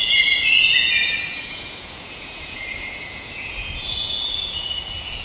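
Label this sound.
songbird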